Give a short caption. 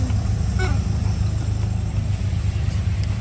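Steady low hum of a running motor.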